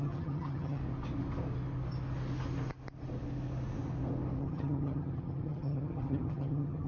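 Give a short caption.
Miniature park train running at a steady pace, its engine giving a steady low hum under the rumble of the cars, with scattered light clicks.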